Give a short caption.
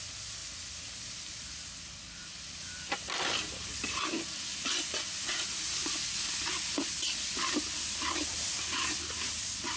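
Onion-tomato masala sizzling in mustard oil in a large black kadai, with a metal spatula scraping and knocking against the pan as it is stirred.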